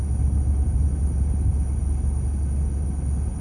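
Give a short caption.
Steady low rumble heard from inside a car idling in stopped traffic, with a thin, constant high tone above it.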